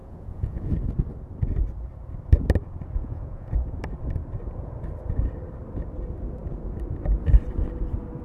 two men from the road work crew are talking about the temporary toilets at the job site, we're about halfway then... soon we dip off the road and through the trees, out into the hot summer sun, across the tracks and find a nice shady spot under a big ponderosa to hang out for a bit...